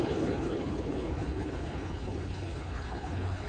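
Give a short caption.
Launched steel roller coaster train rushing along its track.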